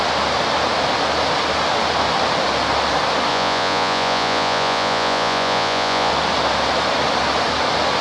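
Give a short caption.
River water pouring over a weir: a steady, loud rush of white water that does not change.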